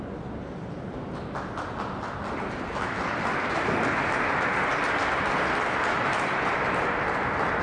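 Audience applause: a few scattered claps about one and a half seconds in, swelling into steady clapping from about three seconds.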